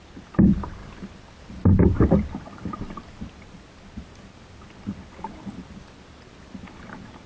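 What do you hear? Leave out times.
Kayak being paddled: paddle strokes splashing and water slapping and gurgling against the hull, with sharp knocks and thumps now and then.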